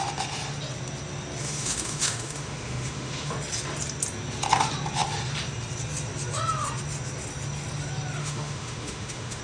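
Low steady hum with scattered faint clicks and light knocks of kitchen handling, and a couple of short faint squeaks near the end.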